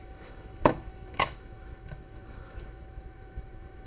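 Two sharp plastic clicks about half a second apart, from the lever of a component tester's ZIF test socket being worked to free a tested capacitor, with a few fainter handling ticks.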